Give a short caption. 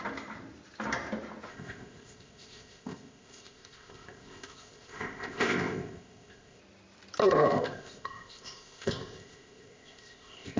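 Heavy cast-iron brake drum and hub being worked off the spindle of a 14-bolt rear axle: a series of scraping knocks and metal clanks.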